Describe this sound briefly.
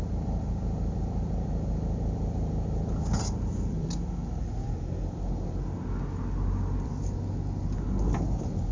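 Car engine idling, heard from inside the cabin.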